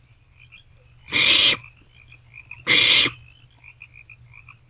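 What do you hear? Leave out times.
Barn owl owlets giving their hissing begging call.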